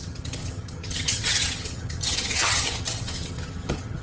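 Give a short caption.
Foil wrappers of Panini football card packs being torn open and crinkled.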